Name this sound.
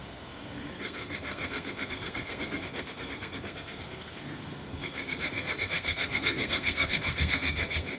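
marker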